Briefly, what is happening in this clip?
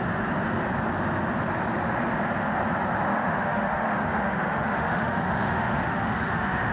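MiG-29's twin RD-33 turbofan engines running at takeoff power as the fighter takes off and climbs away: a continuous jet roar.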